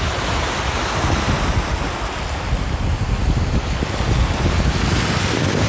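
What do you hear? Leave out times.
Small sea waves breaking and washing up over a sandy shore, foam hissing on the wet sand, with wind buffeting the microphone.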